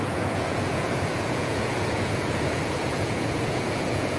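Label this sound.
river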